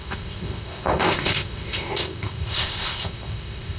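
Light lattice model-bridge girder part being picked up and handled on a worktop: a quick cluster of small clicks and taps about a second in, two more a second later, then faint soft rubbing.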